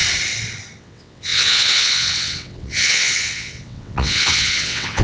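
A person breathing forcefully, about five hard breaths of roughly a second each with short gaps, taken while pressing a hand against the head in an isometric neck exercise. Two brief low thumps come near the end.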